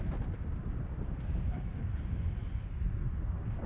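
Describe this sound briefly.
Wind rushing over a bicycle-mounted action camera's microphone while riding, with city car traffic running alongside.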